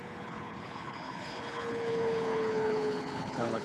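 Electric motor and propeller of a 1700 mm FMS Corsair radio-controlled warbird flying a pass at full throttle: a steady whine that grows louder about halfway through and drops slightly in pitch as the plane goes by.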